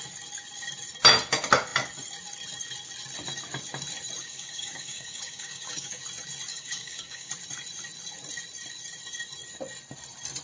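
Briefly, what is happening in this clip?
Metal wire whisk stirring a thin sauce in a stainless steel saucepan, scraping and clinking continuously against the pot.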